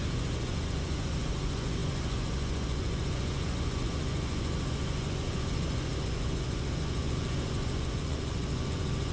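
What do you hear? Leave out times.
Helicopter engine and rotor running steadily in flight: a loud, even drone with a strong low hum and a faint higher whine.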